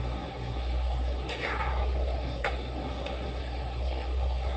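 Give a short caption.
A metal spatula stirring a pan of coconut-milk soup, scraping and clicking against the pan a few times, over a steady low rumble.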